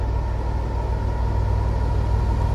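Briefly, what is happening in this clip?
Diesel locomotives of an approaching freight train: a low rumble that grows steadily louder as the train nears, with a steady whine above it.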